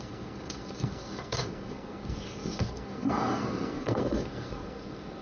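Plastic IC shipping tubes clicking and clacking as they are handled, then a short rattle and a few sharp ticks as small CH554T chips slide out of a tube onto the tabletop.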